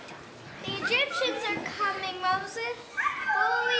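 Several children's high voices talking and calling out close by, starting about a second in.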